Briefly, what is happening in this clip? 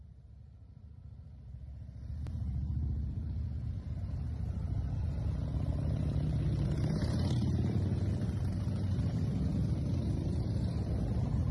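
A long procession of motorcycles riding past, many engines at once with a deep low sound.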